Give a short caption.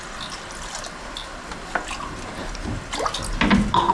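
Metal kitchenware being handled: a small pan and a spoon clinking and knocking at irregular intervals, with liquid stirred in the pan.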